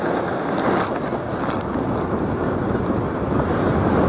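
Steady crowd and game noise at a college sports game, with a few sharp knocks about half a second in.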